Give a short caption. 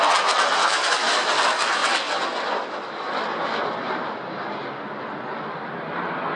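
Eurofighter Typhoon's twin Eurojet EJ200 turbofans climbing away after take-off.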